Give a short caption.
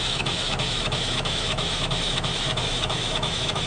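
Metal lathe cutting alloy steel.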